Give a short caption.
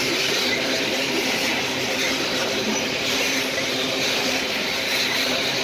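Loaded coal gondola wagons rolling past on the rails: a steady run of wheel-on-rail noise with a few steady low tones under it.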